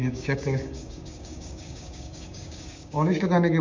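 Aerosol polish spray hissing onto the snooker table's rail in one long burst of about three seconds, then cutting off.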